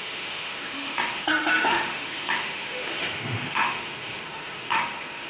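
Steel ladle stirring chopped ridge gourd in a kadhai, scraping and knocking against the pan several times over a steady sizzle of frying masala.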